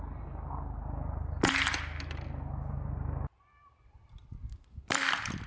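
Vacuum cannon firing: a single sharp pop about one and a half seconds in as the packing-tape seal over the tube bursts, over a steady low hum that cuts off suddenly. A second, shorter burst of noise follows about five seconds in.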